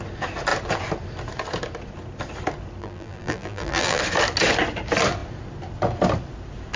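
A Funko Pop's cardboard box being opened and the figure in its plastic bag pulled out, heard as scattered clicks and rustling. The louder, denser rustling comes about four to five seconds in.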